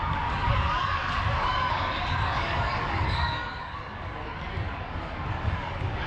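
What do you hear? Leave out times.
Busy indoor sports-hall din: many voices of players and spectators echoing in a large gym, with balls bouncing and being struck on the hardwood courts.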